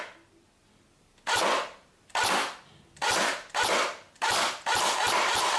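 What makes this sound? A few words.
airsoft rifle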